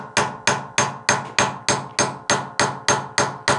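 Steel hammer tapping a pin punch in a steady rhythm, about three strikes a second, each with a short metallic ring: driving the rear sight of a Smith & Wesson M&P Shield pistol slide across its dovetail.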